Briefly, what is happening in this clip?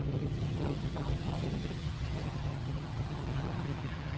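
Wind in a snowstorm buffeting the microphone: a loud, steady low rumble.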